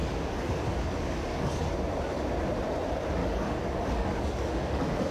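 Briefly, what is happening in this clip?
A train running on rails: a steady rumble with occasional clicks from the wheels.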